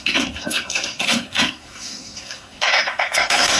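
Small metal clicks and scraping as nuts are fitted by hand onto the bolts joining a brush cutter's engine housing to its shaft. There is a short lull about one and a half seconds in, then denser clicking from about two and a half seconds in.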